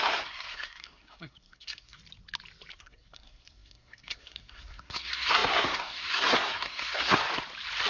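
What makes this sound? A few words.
splashing water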